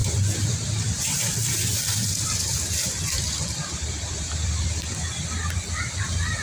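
Rustling and crackling in long grass and dry leaves, heaviest from about one to three seconds in, over a steady low rumble.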